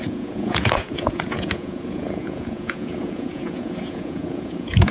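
Domestic cat purring faintly and steadily. Trading cards being handled give one sharp click about half a second in, then a few lighter clicks, and there is a soft thump near the end.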